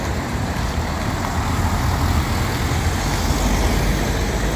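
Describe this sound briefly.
Street traffic: a motor vehicle's engine rumbling low.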